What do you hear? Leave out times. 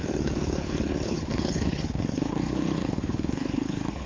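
Yamaha dirt bike engine heard from the rider's seat.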